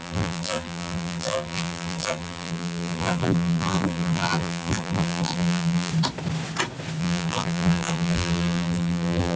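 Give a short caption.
Clothes hangers clicking and clacking against a metal closet rail as garments are hung up, many separate sharp clicks.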